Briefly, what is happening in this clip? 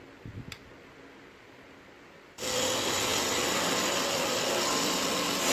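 A few faint clicks of handling.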